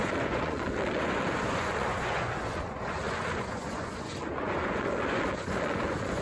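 Wind buffeting the microphone of a skier's camera during a fast downhill run, mixed with the hiss and scrape of skis on groomed snow. The rumble swells and fades unevenly.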